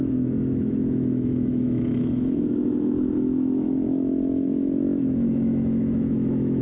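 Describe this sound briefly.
Honda MSX 125 (Grom) single-cylinder engine running under way at fairly steady revs. Its pitch dips and climbs back several times as the throttle is eased and reopened.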